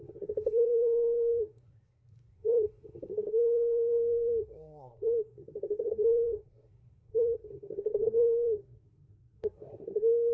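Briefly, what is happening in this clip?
Caged Barbary dove of the 'pelung' long-coo type, cooing over and over.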